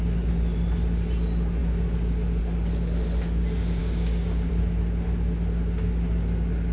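Steady low mechanical hum of a wall-mounted air conditioner, with faint rustling of hands massaging a leg and one short click about six and a half seconds in.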